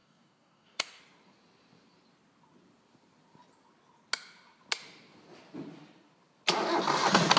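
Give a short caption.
Volvo Penta MD2010 two-cylinder marine diesel running.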